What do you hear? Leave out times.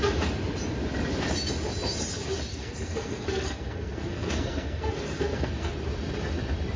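Freight train of covered hopper cars rolling past.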